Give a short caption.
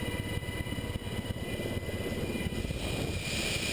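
Helicopter in flight, heard from inside the cabin at the open door: a steady rotor rumble under a high turbine whine.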